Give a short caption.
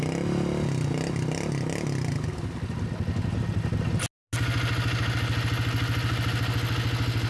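ATV engines running.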